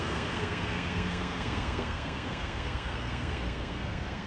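Road traffic: a passing vehicle's engine hums low and steady, then drops away about one and a half seconds in, leaving a steady wash of traffic noise.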